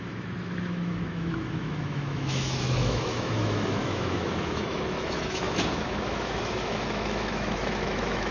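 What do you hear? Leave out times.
Heavy lorry approaching and drawing up, its diesel engine growing steadily louder.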